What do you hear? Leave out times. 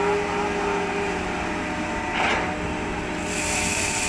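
Steady machinery hum of a port crane working a clamshell grab, with several fixed tones.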